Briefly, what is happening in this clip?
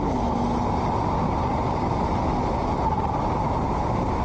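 McLaren MP4-12C's 3.8-litre twin-turbo V8 pulling at moderate road speed.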